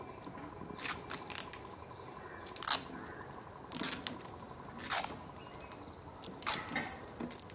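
Adhesive tape being pulled off a roll in a series of short, sharp rips about a second apart, as it is wound around a firework rocket to fix it to a wire. Insects chirp steadily in the background.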